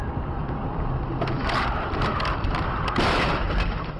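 Road collision picked up by a dashcam microphone: steady road rumble, then about a second and a half in a burst of bangs and crunching impacts lasting a couple of seconds, loudest near the three-second mark.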